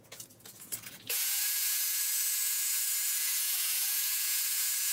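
Portable bandsaw running: a faint, steady hiss that starts abruptly about a second in, after a few light clicks.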